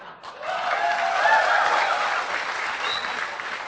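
Audience applauding in a hall, building about half a second in and dying away toward the end, with faint voices from the crowd.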